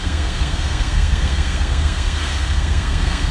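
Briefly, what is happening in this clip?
A motorboat running underway: a steady low rumble of engine and water, with wind buffeting the microphone.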